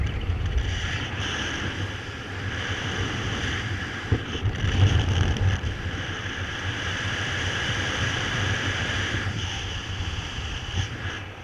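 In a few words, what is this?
wind noise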